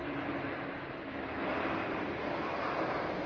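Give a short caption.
Heavy wide-body jet airliner taking off and climbing out.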